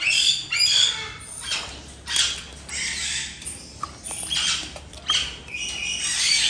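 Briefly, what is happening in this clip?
Blue-and-gold macaws squawking.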